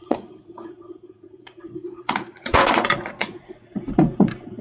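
Small clicks and knocks of a screwdriver and the metal robot being handled in a wooden box, with a cluster of sharper knocks and one hard knock about two and a half seconds in, over a faint steady hum.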